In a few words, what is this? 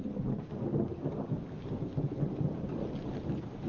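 wind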